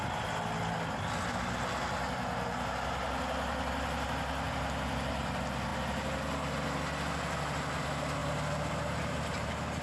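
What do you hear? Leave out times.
Volvo A40E articulated dump truck's 16-litre six-cylinder diesel running under way, its steady drone fading as the truck drives off and growing louder again as it comes back.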